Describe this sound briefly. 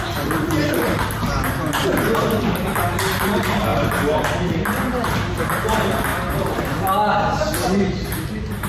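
Table tennis ball being struck back and forth in rallies: quick sharp ticks of the ball off the paddles and its bounces on the table, with short pauses between points.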